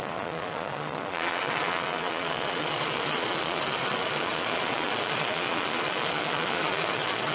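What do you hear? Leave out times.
Monarch T lathe running with its large faceplate spinning: a steady mechanical running noise over a low hum.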